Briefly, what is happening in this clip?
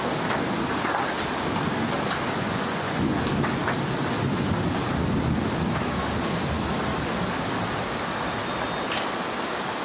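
Hailstorm: hailstones and heavy rain pelting down in a loud, steady hiss made of countless small impacts.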